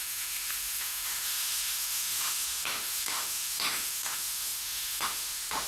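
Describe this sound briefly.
Chopped raw chicken frying in melted butter in an aluminium pan.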